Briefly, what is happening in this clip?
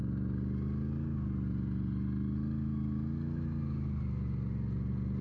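ATV engine running under throttle.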